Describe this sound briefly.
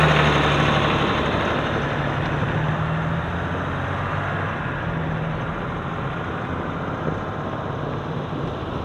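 Jeep Gladiator pickup with its engine running steadily.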